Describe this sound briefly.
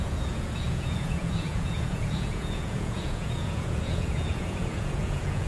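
Fast-flowing river after heavy rain, running steadily.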